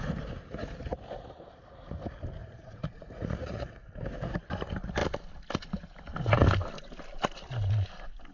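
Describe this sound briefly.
Water sounds picked up by a camera moving underwater through reeds: scraping and gurgling with scattered knocks.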